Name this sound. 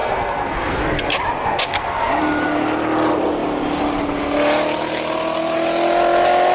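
race car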